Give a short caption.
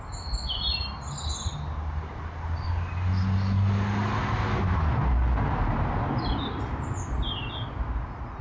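Small garden birds chirping and calling on and off, in short high chirps.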